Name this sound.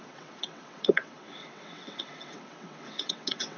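ratchet wrench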